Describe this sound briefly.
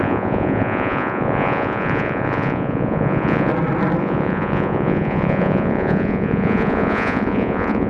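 A Sukhoi Su-30 fighter's twin jet engines run loud and continuously during a low, slow display manoeuvre, with a sweeping, phasing tone as the aircraft moves and frequent crackles.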